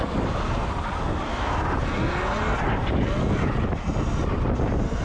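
Steady wind rush buffeting the microphone, with road noise, while riding a Sur-Ron electric dirt bike.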